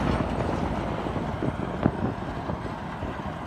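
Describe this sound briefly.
Small tracked rice combine harvester running steadily as it works across the field, a continuous engine and machinery noise.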